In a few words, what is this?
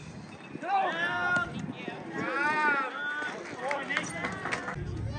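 baseball bat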